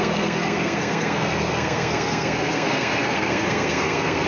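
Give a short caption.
Engine-driven rice mill running steadily while milling palay: a constant low engine hum under the hiss of grain and husk moving through the machine.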